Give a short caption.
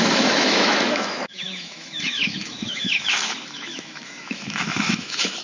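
A firecracker going off inside a coconut.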